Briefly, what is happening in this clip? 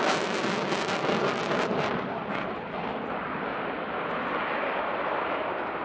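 Twin General Electric F404 turbofans of an F/A-18C Hornet jet fighter roaring overhead in a display flight.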